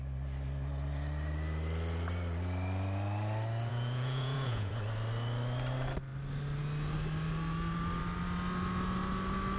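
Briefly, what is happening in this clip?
Kawasaki Z900's inline-four engine pulling away and accelerating through the gears.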